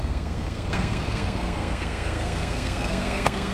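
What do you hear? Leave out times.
Small boat's outboard motor running.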